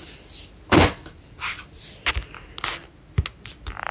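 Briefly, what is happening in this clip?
VHS tapes and their plastic cases being handled: scattered clicks, scrapes and rustles.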